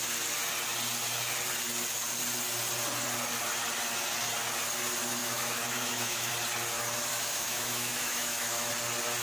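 Steady drone of running machinery, holding one pitch throughout.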